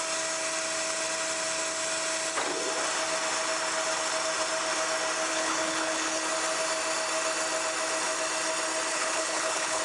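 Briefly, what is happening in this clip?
Profiling lathe turning a mountain cherry cup blank while its tool bit cuts out the inside: a steady machine hum with a hiss of cutting.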